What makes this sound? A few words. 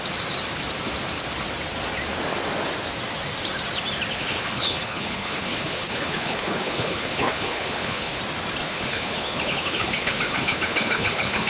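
turkey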